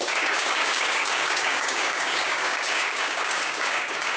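Audience applauding, breaking out just after the start and holding steady.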